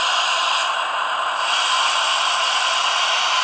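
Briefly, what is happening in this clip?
Sound decoder in a Rivarossi E402 model electric locomotive playing a steady hissing machinery sound through its small speaker.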